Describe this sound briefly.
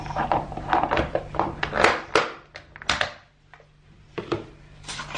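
Plastic food-storage containers being handled and a clip-lock lid pressed on: a series of separate knocks and clicks.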